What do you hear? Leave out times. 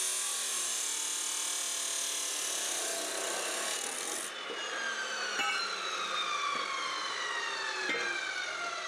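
Abrasive chop saw starting up.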